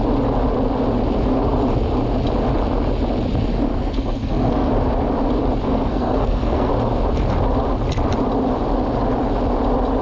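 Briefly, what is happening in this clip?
Steady wind noise rumbling on the microphone of a camera moving along a street, with a steady low drone underneath.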